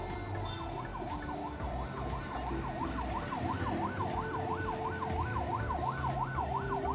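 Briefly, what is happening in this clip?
Police car siren in fast yelp mode, a rapid up-and-down warble that grows steadily louder as the car approaches.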